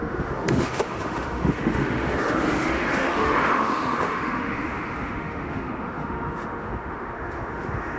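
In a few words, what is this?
engine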